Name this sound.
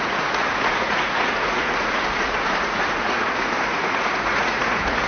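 audience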